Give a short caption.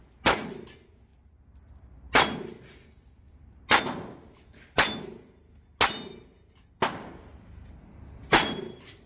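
Ten 9mm shots fired at a steel dueling tree, each hit ringing out as a metallic clang from the struck paddle.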